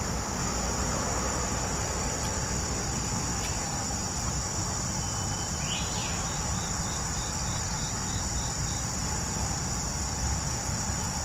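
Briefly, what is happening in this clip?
Steady high-pitched insect chorus with no pauses.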